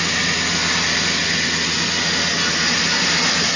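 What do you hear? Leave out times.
Band saw running and cutting wood through a home-made guide template, sliced off into small crate pieces.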